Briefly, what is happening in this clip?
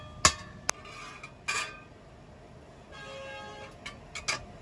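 Hand hammer striking a steel spade blade on an anvil block.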